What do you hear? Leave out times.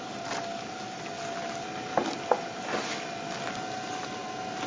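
Food-factory ambience: a steady machine hum made of several held tones, broken by bursts of clatter and handling noise from kimchi being packed into plastic-lined tubs.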